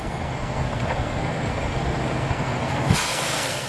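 Fire engines' diesel engines running steadily. About three seconds in, a loud hiss of air, just under a second long, breaks in.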